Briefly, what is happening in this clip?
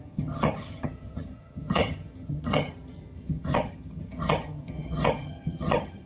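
Chef's knife dicing a peeled russet potato by hand on a wooden cutting board.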